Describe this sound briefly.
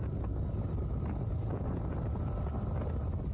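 Wind buffeting the microphone on a moving motorcycle, with the motorcycle's engine running underneath.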